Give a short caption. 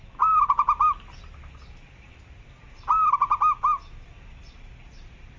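Zebra dove (perkutut) calling.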